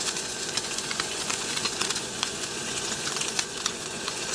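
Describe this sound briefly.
Slices of raw beef sizzling and spattering in a hot skillet.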